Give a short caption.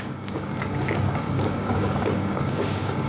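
Close-up eating sounds of a person eating rice and fried chicken by hand.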